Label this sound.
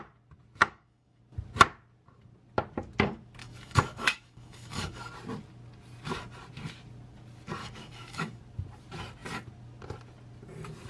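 knife chopping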